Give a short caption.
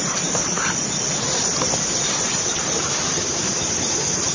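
Insects such as crickets or cicadas droning steadily in a high, even hiss.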